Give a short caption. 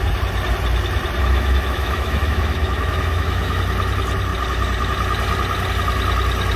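Komatsu crawler bulldozer's diesel engine running steadily while working.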